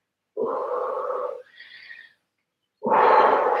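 A woman breathing out audibly through her voice for about a second while leaning forward into a seated wide-legged stretch, followed by a faint breathy sound. Near the end a second voiced breath out runs straight into speech.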